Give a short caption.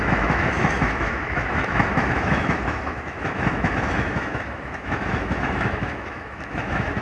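Seibu New 2000 series electric commuter train pulling out and accelerating.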